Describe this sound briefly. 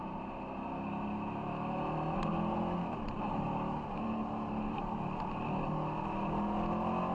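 Ducati Monster 696's air-cooled L-twin engine running on the road.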